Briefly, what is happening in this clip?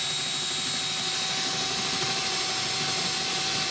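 Makita LXT cordless drill drilling bolt holes through the boat's fibreglass, running at a steady whine in three long runs with two short pauses, each run spinning up quickly as it starts.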